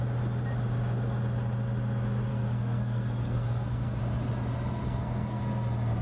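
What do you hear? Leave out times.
Komatsu bulldozer's diesel engine running steadily and loudly.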